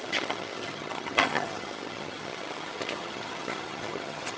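Light clicks and knocks of freshly cut metal pieces being handled for measuring, the sharpest about one and a half seconds in, over a steady low hum.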